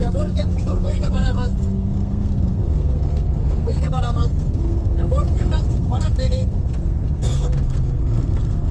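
Rally car's engine running hard, heard from inside the cabin, over the rumble of tyres on a gravel road; the engine pitch drops about two seconds in and climbs again near the end. A voice, the co-driver reading pace notes, comes in short bursts over it.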